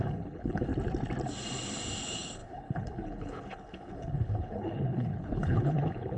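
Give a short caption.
Scuba diver breathing through a regulator underwater.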